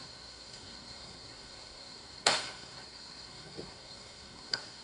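Two sharp wooden knocks, a loud one about two and a half seconds in and a fainter one near the end, over a steady high-pitched insect drone.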